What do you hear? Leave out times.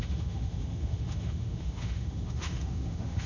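Floodwater trickling into a kerbside drain inlet as the debris clogging it is cleared, over a steady low rumble with scattered small clicks and splashes.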